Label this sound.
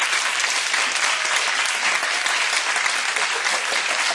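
applause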